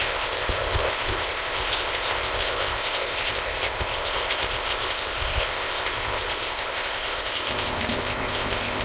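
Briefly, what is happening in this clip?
Steady rain falling through a thunderstorm.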